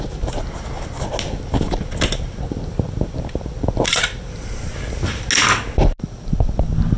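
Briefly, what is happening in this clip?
Small scattered clicks and ticks of a hand screwdriver working small screws in a drone's plastic housing.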